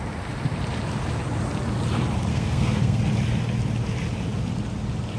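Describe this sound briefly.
Steady rain falling.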